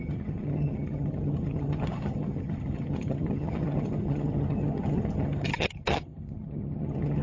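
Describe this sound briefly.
Mountain bike descending a rocky, rooty dirt trail, heard from a helmet camera: a continuous rumble and rattle of tyres and bike over the rough ground.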